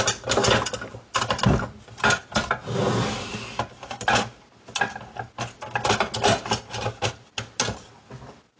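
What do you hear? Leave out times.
Sheet-metal housing of a Super Technicolor 580 film projector being fitted back over its chassis: clanks, clicks and rattles of metal parts knocking together.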